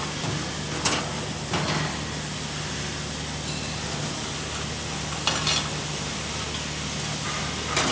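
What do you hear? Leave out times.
Laser tube-cutting machine cutting a rectangular steel tube.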